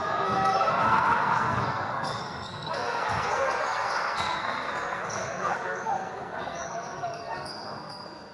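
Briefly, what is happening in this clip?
Basketball game sounds in a large, echoing gym: a ball bouncing on the hardwood, many short high-pitched squeaks of sneakers, and shouts from players and the sideline.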